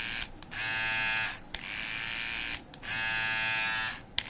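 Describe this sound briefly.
Two Philips beard trimmers, a BT3221 and a QT4011, are switched on and off in turn about a dozen times, each running briefly without cutting hair. One gives a steady whine with many overtones, the other a hissier buzz.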